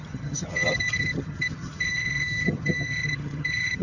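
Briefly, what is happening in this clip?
Handheld metal-detecting pinpointer beeping, first in short separate beeps.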